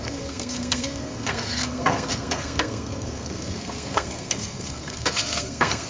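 Stir-fried flat rice noodles sizzling on a hot flat-top griddle, with a metal spatula scraping and clicking against the steel plate several times as portions are scooped into paper bowls.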